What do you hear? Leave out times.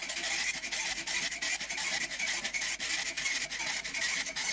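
Hacksaw cutting through a 3 mm metal rod clamped in a bench vise.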